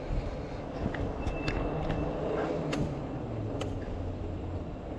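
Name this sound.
wind noise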